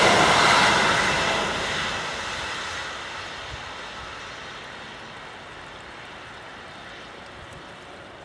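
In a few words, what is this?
freight train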